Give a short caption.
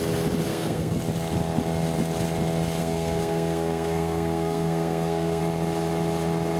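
Motorboat engine running at a steady cruising speed as the boat travels across open water.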